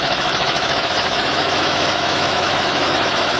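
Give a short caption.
Old tractor engine running loud and steady, with the engine of a backhoe loader working alongside.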